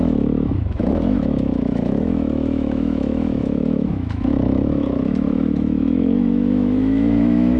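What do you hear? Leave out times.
Dirt bike engine heard close up from the rider's camera while riding a dirt trail.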